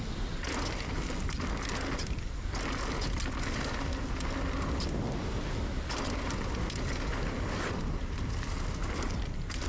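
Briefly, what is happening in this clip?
Norco Range VLT electric mountain bike ridden fast down a dry, sandy dirt trail: tyres rumbling over dirt and roots, with frequent clatters and knocks from the bike rattling over bumps, and wind buffeting the microphone.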